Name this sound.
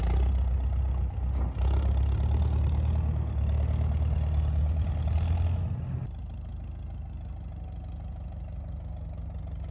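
tractor engine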